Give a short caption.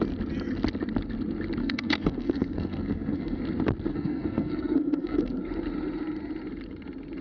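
Rumble and rattle of a mountain bike riding fast over rough grass, picked up by a camera mounted on the bike.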